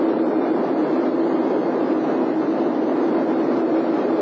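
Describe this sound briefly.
Steady in-cabin noise of a Boeing 757 twin-engine jetliner in flight: an even rush of engine and airflow noise with a steady low hum running through it.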